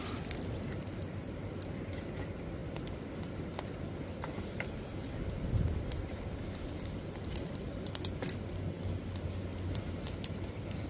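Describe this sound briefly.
Small wood fire of sticks crackling.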